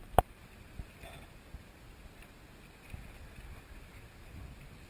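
A sharp knock on the inflatable kayak about half a second in, then a lighter tap about a second in, over a faint low wash of water and wind on the microphone that grows a little fuller near the end.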